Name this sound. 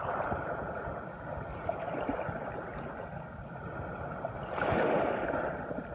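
waves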